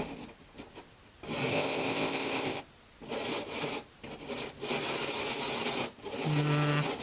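Fleischmann H0 model locomotive's small electric motor and gears whirring in four stop-start bursts, cutting in and out because the dirty wheels keep losing contact with the rails.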